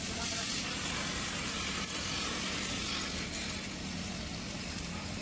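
Arc welding machine humming steadily between welds, with a low mains-frequency hum under a broad hiss and no arc struck.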